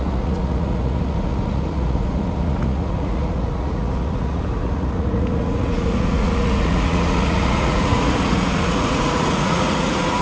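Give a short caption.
The 3.0 L four-cylinder diesel of a 2011 Isuzu NPR box truck idling steadily.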